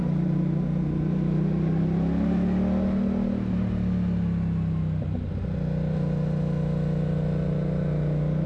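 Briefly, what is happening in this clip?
Yamaha motorcycle engine under way.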